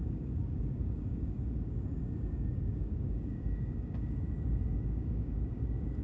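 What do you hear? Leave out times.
Steady cabin noise inside an Airbus A321-211 in flight: a deep rumble from its CFM56 jet engines and the airflow.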